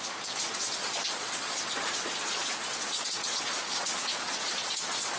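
Steady rain falling, with many separate close drops landing at irregular moments throughout.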